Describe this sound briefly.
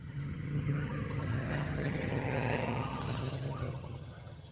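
A motor vehicle passing by on the road.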